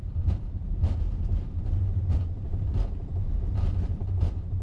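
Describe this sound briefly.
Airbus A380 on its landing rollout, heard from the cockpit: a loud, steady low rumble of the wheels and airframe on the runway.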